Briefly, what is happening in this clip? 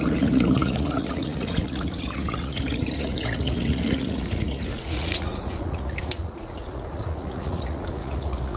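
Water from a small woodland stream waterfall splashing and running over rocks.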